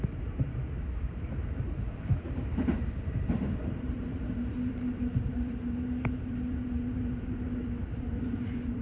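A train running, heard from inside the passenger car: a steady low rumble of the wheels on the track with a few sharp clicks, joined about three and a half seconds in by a steady hum.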